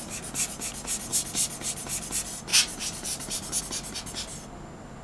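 Quick, scratchy strokes of a small hand tool brushed over a pocket watch's enamel dial to clear dust and fibres, stopping about four and a half seconds in.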